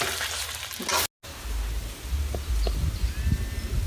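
A spatula stirring cooked ridge gourd sabzi in a kadhai, with a light sizzle and a sharper scrape about a second in. The sound then cuts off and a low rumble follows.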